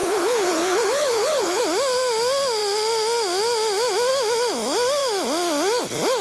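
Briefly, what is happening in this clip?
Small rotary sander with a cut-down sanding disc whining steadily as it blends a welded sheet-metal seam, its pitch wavering up and down as it works against the metal.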